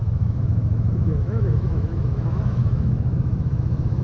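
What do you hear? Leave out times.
Motorcycle engine running at low speed in slow stop-and-go traffic, heard from the rider's own bike, with muffled voices over it.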